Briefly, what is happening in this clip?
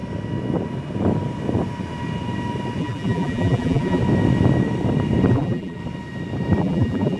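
Electric freight train passing slowly: a Captrain E.494 (Bombardier TRAXX) locomotive and its car-transporter wagons. A steady rumble of steel wheels on rail is broken by frequent clicks over rail joints, with a thin whine from the locomotive's traction equipment as it goes by. The train is slowing to stop at the station.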